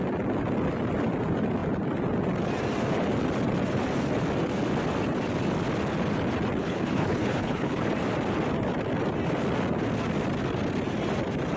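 Steady rush of wind on the microphone mixed with the engine and tyre noise of a light truck travelling at speed on a highway.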